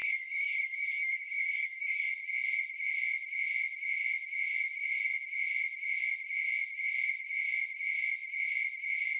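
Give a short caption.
Cricket chirping in a steady, even rhythm at one high pitch.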